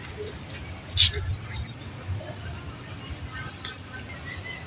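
Steady high-pitched drone of insects calling. A single short, sharp click sounds about a second in.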